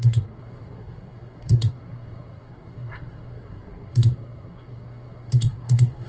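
Computer mouse clicking: about six separate clicks at irregular gaps, three of them in quick succession near the end.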